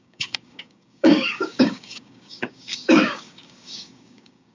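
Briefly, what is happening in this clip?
A person coughing in three bouts.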